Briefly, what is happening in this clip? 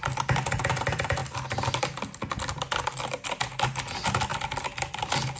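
Fast typing on an Acer Predator Aethon 500 mechanical gaming keyboard with clicky blue switches: a dense, continuous stream of key clicks.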